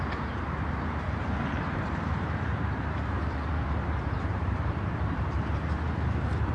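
Diesel locomotive engine running with a steady low rumble during freight-car switching.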